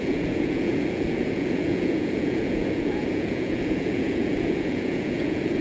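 River water rushing steadily as whitewater down a smooth sloping bedrock slide.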